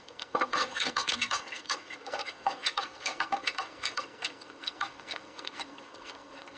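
Irregular light metal clinks and clicks of a camshaft locking tool and hand tools against engine metal as the tool is fixed in place, quickest a second or so in and thinning out after the middle.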